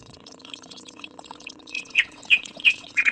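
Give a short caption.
Birds chirping in quick runs of high notes, four or five short bouts, over a steady low hum from a small battery-powered DC water pump motor, with a faint trickle of water from its spout.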